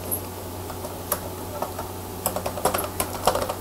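Computer keyboard keystrokes, faint: a few scattered taps at first, then a quicker run of them in the last second and a half, over a steady low hum.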